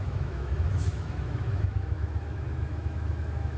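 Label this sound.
diesel locomotive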